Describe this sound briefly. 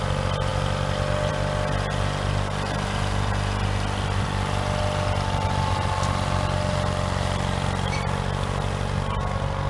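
Allis-Chalmers crawler tractor's engine running steadily as the loader crawler drives and turns on its tracks.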